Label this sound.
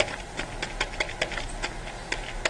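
stylus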